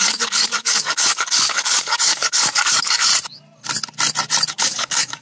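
Raw potato grated by hand on a metal flat grater: a run of quick rasping strokes, with a short pause about three and a half seconds in.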